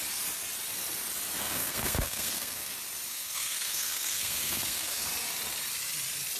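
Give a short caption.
The steam gun of a 12-bar LPG-fired steam car washer blowing a continuous jet of steam: a steady hiss, broken by about eight or nine short sharp pops.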